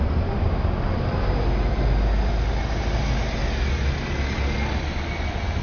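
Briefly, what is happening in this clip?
Street traffic noise, with a heavy vehicle's engine running close by and a steady low rumble throughout.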